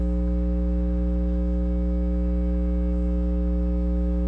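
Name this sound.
mains hum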